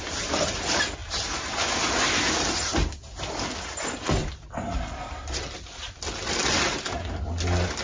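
Canopy wall fabric and its plastic packaging being handled, rustling and crinkling. Two sharp knocks come about three and four seconds in, the second the loudest.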